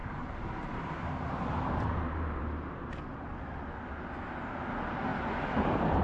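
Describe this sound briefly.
Road vehicles passing by.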